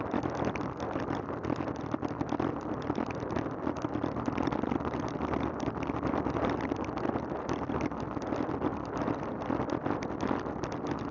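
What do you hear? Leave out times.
Riding noise picked up by a bicycle-mounted camera on a road bike: a steady rush of tyres on tarmac and wind, broken by frequent small knocks and rattles as the camera shakes over the road surface.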